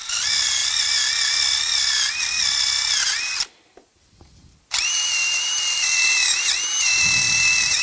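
Power wire wheel whining as it brushes rust and crud off the threads of a mower-deck spindle shaft, its pitch dipping briefly each time it bites into the threads. It stops about three and a half seconds in and starts again about a second later.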